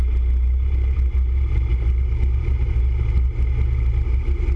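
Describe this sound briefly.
Motorcycle riding at street speed, heard from a camera mounted on the bike itself: a steady, loud low rumble of engine and wind with no breaks.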